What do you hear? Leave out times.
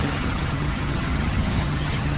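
Engine and road noise of a Tata bus under way, heard from inside the cabin: a steady low drone with tyre noise and occasional rattles.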